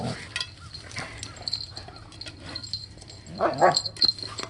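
German Shepherd puppy giving short bark-like vocalizations: one right at the start and a longer, wavering one nearly four seconds in. Scattered light clicks in between as she noses at her metal dish.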